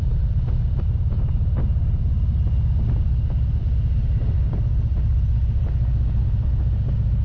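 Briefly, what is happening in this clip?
Touring motorcycle cruising at steady road speed: a constant low engine and road rumble mixed with wind buffeting the microphone.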